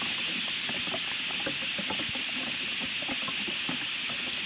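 Hailstones striking the branches and twigs of a stick nest in a hail storm: a dense, irregular patter of small ticks over a steady hiss.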